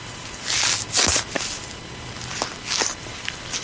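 A quiet lull with a few faint, short clicks and soft scuffs scattered through it, about half a dozen in all, the loudest a little after a second in.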